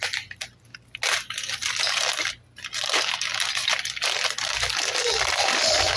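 Clear plastic packaging bag crinkling as it is pulled open by hand: sharp, scattered rustles at first, thickening into an almost continuous rustle in the second half.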